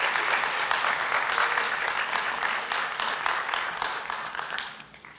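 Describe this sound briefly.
Audience applauding.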